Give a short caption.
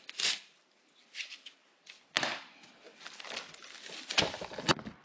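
Utility knife slicing through carpet felt, with scraping and rustling of handling.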